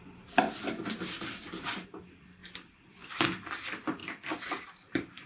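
Stiff card number-line sheets lifted from a cardboard box and shuffled on a wooden table: a string of short rustles and light taps of card.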